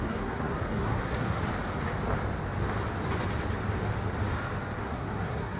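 Road traffic crossing a level crossing close by: a minibus and then vans driving past over the rails, with steady engine and tyre noise.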